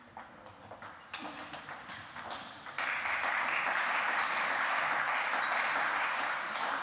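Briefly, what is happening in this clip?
Table tennis balls clicking off bats and tables in a rally, the sharp ticks coming in quick, irregular runs.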